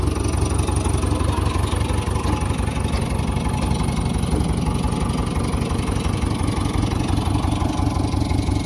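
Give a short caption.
JCB 3DX backhoe loader's diesel engine running close by as the machine drives, a steady low rumble.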